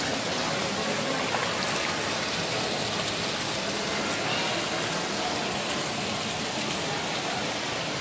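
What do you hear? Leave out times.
Steady rush of running water from a fountain or water feature, with faint voices of people in the background.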